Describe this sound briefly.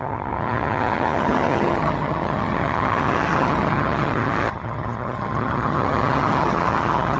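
Traffic passing at speed on a 60 mph main road.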